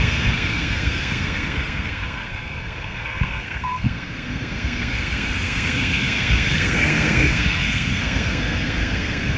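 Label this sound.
wind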